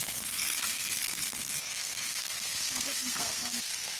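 Rainbow trout fillets frying in garlic butter in a cast-iron pan, a steady hot sizzle with fine crackling and spitting.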